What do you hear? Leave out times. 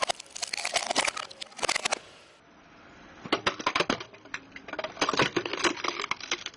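Car tyre rolling over small owl-shaped boxes and crushing them, with a dense run of sharp cracks and crackles.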